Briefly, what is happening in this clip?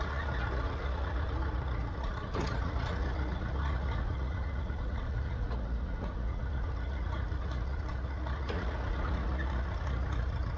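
Ferguson TE20 tractor engine running steadily at a low, even speed, with a few brief clicks or knocks over it.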